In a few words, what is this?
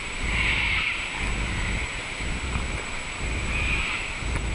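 birds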